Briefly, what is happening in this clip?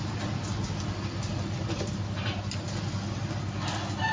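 Kitchen clatter of utensils over a steady low hum.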